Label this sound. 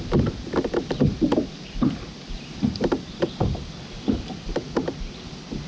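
boat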